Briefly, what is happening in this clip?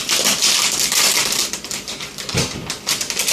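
Plastic Twizzlers candy bag crinkling and crackling in several bursts as it is handled and licorice twists are pulled out.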